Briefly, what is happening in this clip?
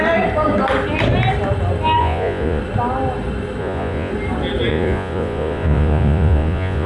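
Voices of spectators and players calling out and chattering at a distance.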